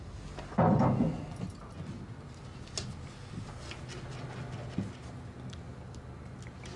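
One heavy thud about half a second in that fades over half a second, then a quiet low room hum broken by a few faint clicks.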